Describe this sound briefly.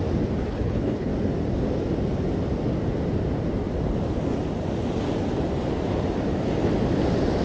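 Ocean surf breaking on the rocks and washing up a sandy beach: a steady roar.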